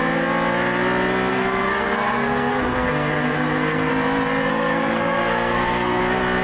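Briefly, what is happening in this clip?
Porsche 911 race car's flat-six engine under hard acceleration, heard from inside the car. The engine pitch climbs, falls back at each gear change and climbs again, with lifts and pick-ups through the corners.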